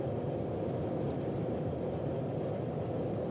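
Steady low roar of an Airbus A330-300 in flight, heard inside the passenger cabin: engine and airflow noise.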